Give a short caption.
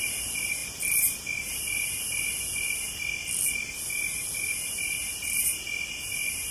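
Evening chorus of crickets and other insects: a continuous fast pulsing trill.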